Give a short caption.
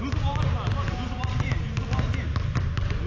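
A basketball dribbled hard and fast on a hardwood gym floor, a quick continuous run of bounces, with voices in the background.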